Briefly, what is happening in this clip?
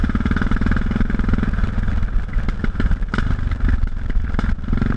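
Yamaha XT660X single-cylinder engine running steadily through Leo Vince aftermarket exhausts while riding a rough dirt trail, with frequent short knocks and rattles throughout.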